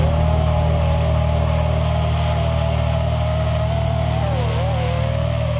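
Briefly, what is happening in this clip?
FPV quadcopter's electric motors and propellers whining in flight, over a steady low hum. The pitch wavers up and down as the throttle changes.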